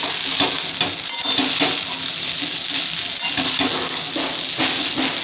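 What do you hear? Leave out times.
Cooked basmati rice frying in a steel kadai with a steady sizzle, while a metal spatula scrapes and clacks against the pan as the rice is stirred.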